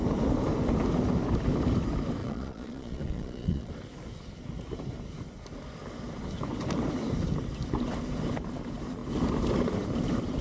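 Wind rushing over an action camera's microphone during a mountain bike descent, with a loud rumble that rises and falls and a few sharp knocks from the bike over rough ground.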